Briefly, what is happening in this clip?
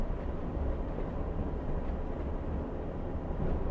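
Steady rumble of a coach bus cruising at highway speed, heard from the driver's cab: engine and tyre/road noise, strongest in the low bass.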